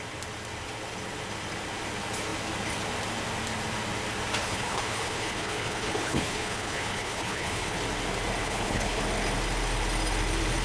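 Homemade single-coil DC motor: an enameled copper-wire coil spinning fast on its axle in bent-wire supports, the bare axle making and breaking contact with the metal holders. A steady noise with a few faint ticks, growing gradually louder as the coil speeds up with the magnet close.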